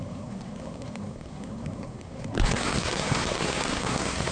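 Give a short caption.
Noise of an old newsreel film soundtrack.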